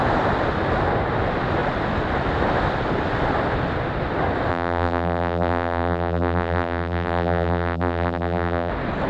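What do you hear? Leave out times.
Steady rushing wind and airflow noise on the onboard camera microphone of an FPV model plane in flight, even throughout with no distinct motor tone.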